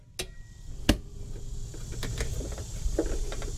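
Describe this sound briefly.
Clicks and clinks of metal parts and tools being handled while a new carburetor is fitted to a small engine.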